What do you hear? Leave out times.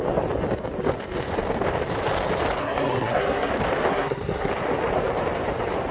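Steady rush of wind buffeting the microphone and water noise from a small fishing boat running at speed over open water.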